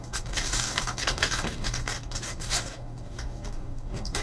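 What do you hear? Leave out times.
Plastic trading-card pack wrapper crinkling as it is torn open, with cards rubbing and sliding against each other in hand: a run of small crackles and scrapes.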